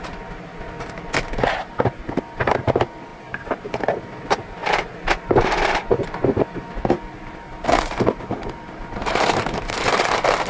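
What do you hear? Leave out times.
Plastic snack bags crinkling and rustling as dry hamster treats are poured into a clear plastic storage container, with many small clicks and taps from the treats, the container and its lid.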